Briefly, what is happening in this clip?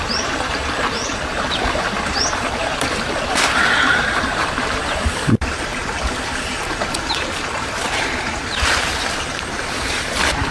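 A creek trickling steadily, with scattered rustles and snaps of leaves and stems as the vegetation is handled.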